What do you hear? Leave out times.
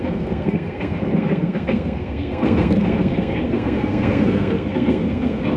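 Running noise of a passenger train heard from inside the carriage: a steady rumble of wheels on rails with clickety-clack over the rail joints.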